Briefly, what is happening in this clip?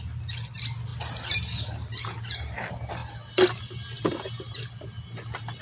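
Water from a watering can's rose splashing and pattering onto garden plants and soil, thinning to a thin trickle and drips.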